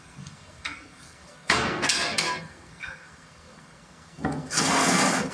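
Pots and pans scraping and clattering: a rasping scrape about one and a half seconds in, then a louder, longer one about four and a half seconds in, with a few light clinks between.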